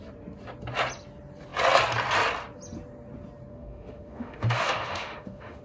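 A horse nosing a plastic treat ball about in straw bedding: three short rustling, breathy bursts, the loudest about one and a half seconds in.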